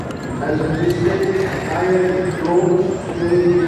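Welsh Cob stallion neighing, with gliding calls about a second in and again near the end, over the voices of people nearby.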